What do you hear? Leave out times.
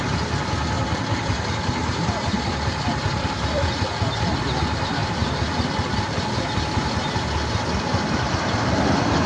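Busy roadside traffic noise: minibuses and cars driving past, with people's voices in the background.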